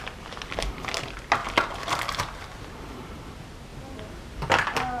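Small handling noises: crinkling and light clicks as an item is worked in the hands, then a short clatter near the end as cleaning tools are picked out of a plastic organizer box.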